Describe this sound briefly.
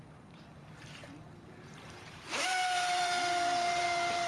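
Radio-controlled model jetboat with a KMB jet drive.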